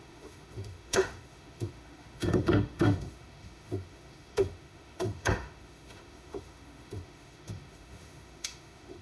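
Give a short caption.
Kitchen knife cutting pumpkin on a wooden cutting board: irregular knocks of the blade against the board.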